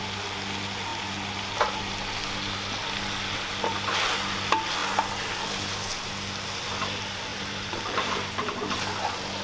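Wooden spoon stirring goat tripe and chopped tomatoes in a clay pot while the masala sizzles as it fries, with a few sharp knocks of the spoon against the pot.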